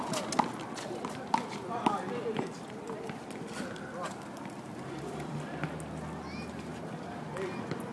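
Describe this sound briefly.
Rubber handball being struck by hand and rebounding off a concrete wall in a one-wall handball rally.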